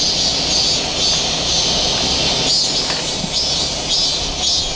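A steady high insect chorus with slight pulsing, over a low rumble.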